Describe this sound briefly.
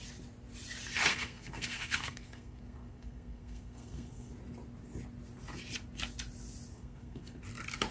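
Paper rustling, sliding and crinkling as a banknote is slipped into a folded paper envelope and the envelope is handled and pressed flat. The sound comes in short, quiet bursts with a few sharp ticks.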